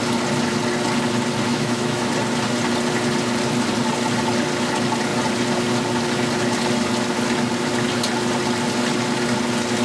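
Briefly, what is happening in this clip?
Magic Chef 20-pound washer in its wash spin and drain: the drain pump and spinning tub give a steady hum over the rush of water being pumped out. The wash water is draining from the tub.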